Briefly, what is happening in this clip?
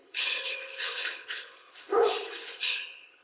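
A dog barking, loud and repeated, in three bouts of barks.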